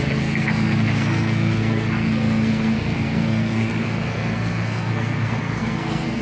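Steady low hum of a motor running, several low tones held level throughout.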